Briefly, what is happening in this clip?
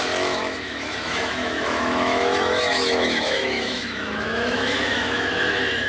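Car drifting on a concrete parking deck: tyres squealing in long wavering screeches over the revving engine.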